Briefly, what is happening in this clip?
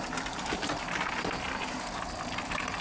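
A folding bicycle rolling along a road, with scattered clicks and rattles.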